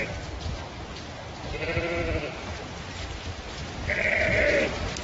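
Sheep bleating three times, each call under a second long and spaced about two seconds apart.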